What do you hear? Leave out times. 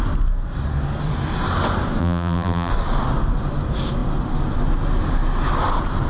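Road noise of a moving car heard from inside the cabin: a steady low rumble of engine and tyres, swelling a couple of times as traffic goes by.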